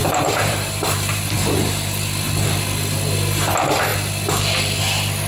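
Solid-pin four-point crimping machine with vibratory feeding bowl at work: a steady low hum, with two crimp cycles about three and a half seconds apart, each a short clattering burst followed by a sharp click.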